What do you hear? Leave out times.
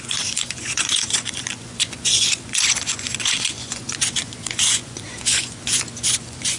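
Hands screwing the threaded metal sections of a pen-style laser pointer back together, giving an irregular run of short scraping clicks and rasps from the threads and handling.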